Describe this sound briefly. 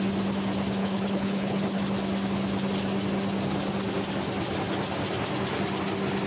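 5XZ-6 gravity separator running while cleaning coffee beans: a steady loud hum under a dense, very fast rattle and hiss.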